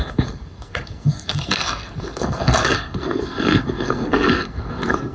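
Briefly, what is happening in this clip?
A person biting and chewing a chunk of microwave-baked cornstarch, with irregular crunches and crackles: a soft, airy crunch, which the eater puts down to having wet the cornstarch too much before microwaving.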